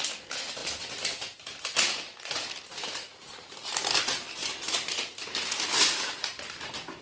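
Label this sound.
gift wrapping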